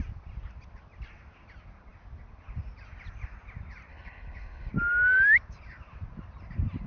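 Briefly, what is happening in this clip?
Birds calling in the background over a low, gusty rumble of wind on the microphone.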